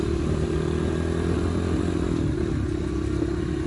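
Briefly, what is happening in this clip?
Diablo supermoto motorcycle engine on a road ride.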